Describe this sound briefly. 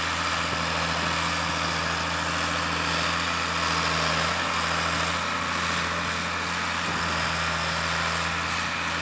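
John Deere 4960 tractor's six-cylinder turbo diesel running steadily under load as it pulls an eight-furrow mouldboard plough through the ground, growing gradually louder.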